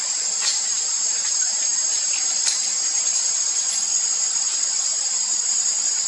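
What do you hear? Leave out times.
Steady, high-pitched insect chorus of crickets or cicadas, holding two constant tones.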